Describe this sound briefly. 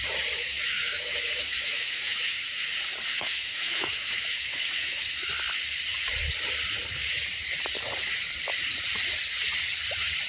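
Steady chorus of night insects, a dense high pulsing hiss, with scattered faint clicks and knocks.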